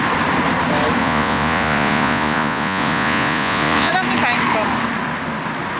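Steady street traffic noise, loud on the open-air microphones, with a brief voice in the background shortly before the end.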